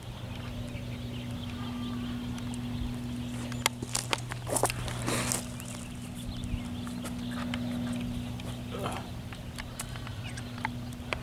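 Scattered clicks and short rustles of hands handling a small, freshly caught fish and the line while it is unhooked, with a longer rustle about four and a half seconds in. A steady low hum runs underneath.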